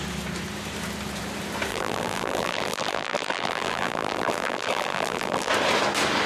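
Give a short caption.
Large sheet of vinyl car-wrap film being pulled and stretched by hand over a car body.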